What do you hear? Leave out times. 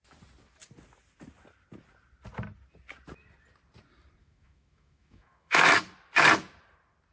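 Cordless drill-driver driving screws into rough-cut lumber in about six short runs, the motor's whine rising and falling in pitch as each screw goes in. There are short pauses between the runs.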